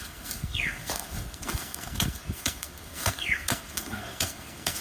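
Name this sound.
machete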